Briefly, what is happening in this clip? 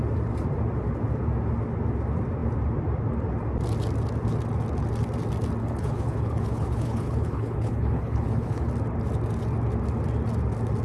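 Jet airliner cabin noise in flight: a loud, steady low drone of engines and airflow, unchanging throughout.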